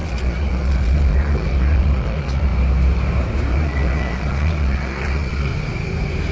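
Outdoor ambience: a steady low rumble that swells a little in the middle, under a faint, steady high-pitched whine.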